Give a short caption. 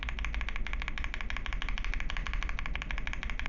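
Continuous fast typing on a custom mechanical keyboard with a polycarbonate plate and GMK keycaps: a dense, steady stream of keystroke clacks.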